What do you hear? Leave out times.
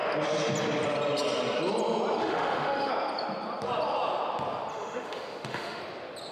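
Live basketball court sound in a reverberant gym hall: the ball bouncing on the hardwood floor in a run of sharp knocks, mixed with voices from players and spectators.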